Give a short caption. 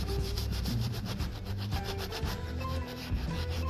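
A stiff-bristled plastic scrub brush scrubbing a wet, soapy sneaker upper in rapid back-and-forth strokes, the bristles rasping against the fabric.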